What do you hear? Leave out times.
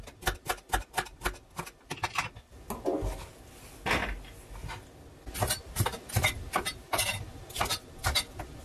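A crinkle-cut knife slicing carrots on a wooden cutting board.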